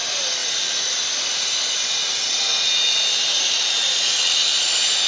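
FEIN RS 10-70E electric pipe belt sander running on a bent stainless steel pipe: a steady high-pitched whine with the hiss of the abrasive belt on the metal, a little louder in the second half.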